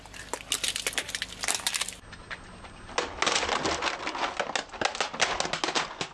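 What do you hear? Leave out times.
Hard plastic toys and building bricks cracking and snapping as a car tyre rolls over them, in several bouts of dense crunching. A steady low hum runs underneath between the bouts.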